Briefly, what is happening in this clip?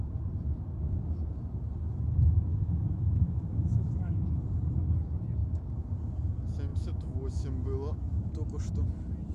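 Car cabin noise while driving: a steady low rumble of engine and tyres on the road, with a few faint clicks and knocks.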